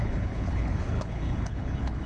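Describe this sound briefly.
Street traffic noise.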